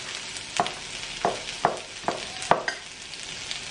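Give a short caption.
Sliced peppers and red onions sizzling in a frying pan, a steady hiss with frequent crackling pops.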